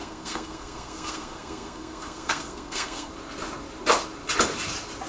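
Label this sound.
clicks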